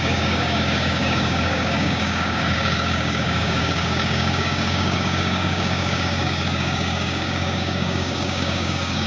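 Farmtrac 6042 tractor's three-cylinder diesel engine running steadily under load while it drives a rear rotary tiller through wet, muddy ground.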